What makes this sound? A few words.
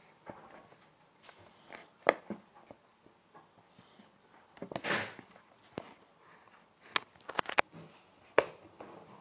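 pop-it toy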